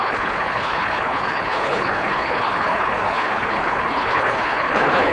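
Train of empty ballast hopper cars rolling past: steel wheels on the rails make a steady noise.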